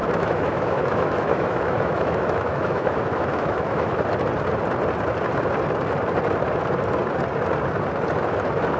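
Gentle rain falling steadily, an even unbroken hiss with no separate drops standing out.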